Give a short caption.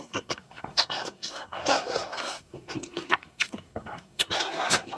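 Close-miked mukbang eating sounds: slurping and chewing thick spicy stir-fried rice noodles, with many wet mouth clicks and several longer slurps.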